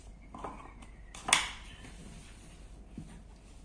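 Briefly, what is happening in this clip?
Soft handling noises at a wooden table.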